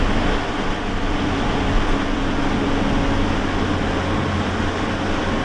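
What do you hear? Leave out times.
Caterpillar 320C hydraulic excavator's diesel engine running steadily under load while its bucket and thumb push on a dead tree.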